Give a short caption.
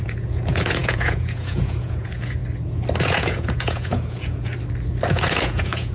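Oracle cards being handled on a table.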